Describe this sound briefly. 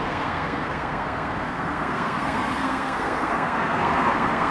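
Street traffic.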